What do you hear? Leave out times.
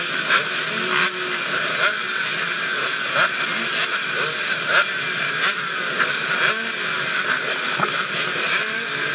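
Honda XR400 single-cylinder four-stroke dirt bike engine running at varying revs, with a steady clatter of sharp clicks and knocks throughout.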